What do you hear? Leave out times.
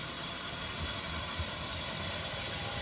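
Narrow-gauge steam locomotive hissing steadily with escaping steam.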